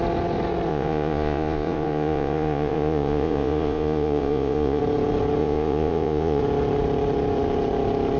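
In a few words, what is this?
motorcycle engine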